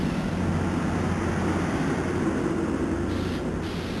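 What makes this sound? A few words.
train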